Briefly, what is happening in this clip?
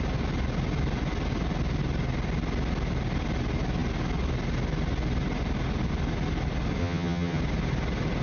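Steady, loud helicopter rotor and engine noise, heard from inside the cabin.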